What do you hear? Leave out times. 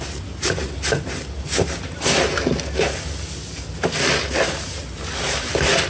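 Hands pressing and squishing slime, making sticky crackling and popping in separate bursts.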